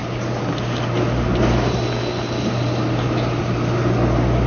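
Steady low hum with an even whooshing noise from a running kitchen appliance.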